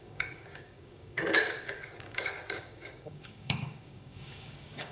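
Small metal clinks and ticks as a chrome compression angle stop valve is fitted onto a copper pipe stub and its compression nut is gripped and tightened with adjustable wrenches, with a cluster of clicks about one and a half seconds in and a duller knock a little later.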